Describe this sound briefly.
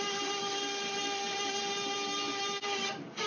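Stryker Mako robotic-arm sagittal saw running at a steady high whine while it cuts the anterior and anterior chamfer surfaces of the femur in a total knee replacement.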